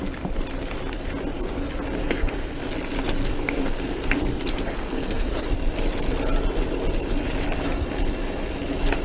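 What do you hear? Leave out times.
Trek Marlin 5 hardtail mountain bike descending a dirt fire road at speed: a steady rumble of knobby tyres on packed dirt and gravel, mixed with wind rushing over the microphone. Scattered sharp clicks and rattles come from the bike jolting over bumps.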